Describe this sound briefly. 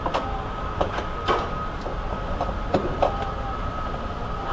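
Scattered sharp metal clicks and knocks as a flat-blade screwdriver pries at the socket end of a wiper linkage rod on its crank arm.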